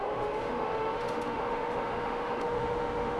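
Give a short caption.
Small electric fan motor running up to speed.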